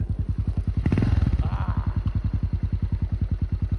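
Yamaha XT 600's single-cylinder four-stroke engine running as the bike rolls up and stops. It swells louder about a second in, then settles to an even idle of about ten beats a second.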